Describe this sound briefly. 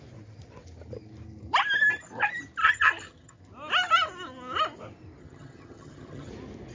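Several dogs barking and yelping in a scuffle over a female.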